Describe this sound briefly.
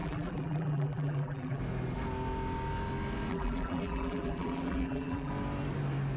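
BMW E36 race car's engine heard from inside the roll-caged cabin, pulling hard under acceleration.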